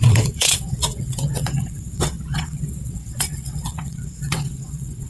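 Light clicks and ticks of a thin copper capillary tube being handled and bent by hand, with two sharper clicks just under half a second in and scattered lighter ticks after.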